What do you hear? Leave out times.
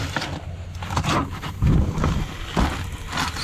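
Irregular scraping and rustling in dirt and loose stones inside a rock-pile burrow, broken by a few sharp clicks.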